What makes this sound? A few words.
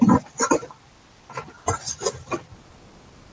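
handling noise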